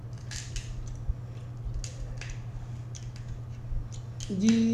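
Irregular crisp snaps and crackles of king crab shell being broken and picked apart by hand, with light clicks of cutlery on a plate. A short hummed voice sound comes near the end.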